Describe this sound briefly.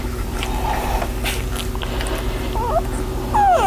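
2.5-week-old Irish Water Spaniel puppies giving a few short squeaks and whimpers.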